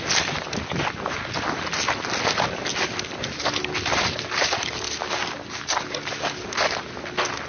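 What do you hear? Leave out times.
A person's footsteps walking at a steady pace over dirt and dry grass, a run of short irregular steps.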